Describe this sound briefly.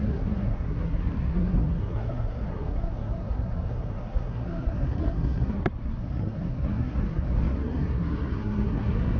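Motorcycle cruising at a steady speed of about 55 km/h: engine running and wind rushing past, heavy in the low end.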